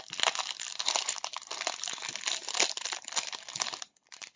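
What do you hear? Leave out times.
Foil and paper candy wrappers crinkling and crackling in the fingers as a chocolate candy is unwrapped.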